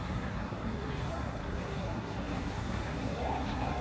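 Steady rumble and hiss of road traffic picked up outdoors by a phone microphone, with a short tone that rises and falls near the end.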